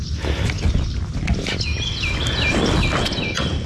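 Scattered sharp clicks and knocks of tackle and kayak hull as a hooked bass is played up to a fishing kayak, over low water noise.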